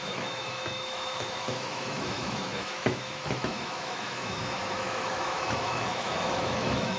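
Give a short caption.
Raven EOR001 100-watt cordless stick vacuum running in turbo mode while picking up scattered rice and dust. Its motor whine rises as it spins up, holds steady with a couple of sharp clicks.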